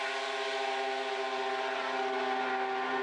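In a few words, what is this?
snowmobile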